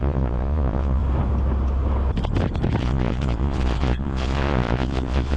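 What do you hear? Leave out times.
A motor vehicle's engine running with a steady low note.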